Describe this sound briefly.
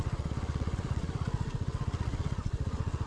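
Royal Enfield Classic 350's single-cylinder engine running steadily as the bike is ridden over a rough dirt track.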